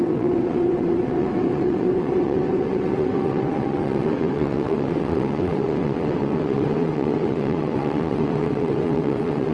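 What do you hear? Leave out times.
Airbus A320-200 cabin noise in flight.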